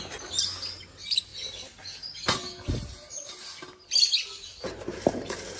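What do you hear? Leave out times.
Wood-shaving bedding rustling and crunching as a hand digs through a wooden parrot nest box, with short bird chirps mixed in.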